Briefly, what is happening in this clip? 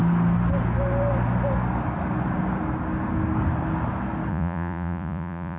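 Steady street traffic noise.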